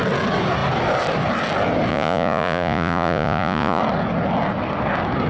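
Twin General Electric F404 turbofans of an F/A-18 Hornet running at high power with afterburners lit, a loud, steady rushing noise as the jet banks past.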